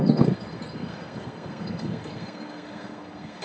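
Wind buffeting the microphone outdoors: a loud gust for under a second at the start, then a quieter steady hiss.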